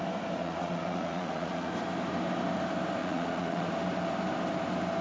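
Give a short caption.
Frigidaire 8,000 BTU window air conditioner running: a steady fan whir with a constant hum while it blows cold air.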